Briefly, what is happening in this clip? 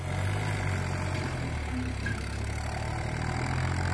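Preet 955 tractor's diesel engine working hard while towing a trolley up and over a dirt mound.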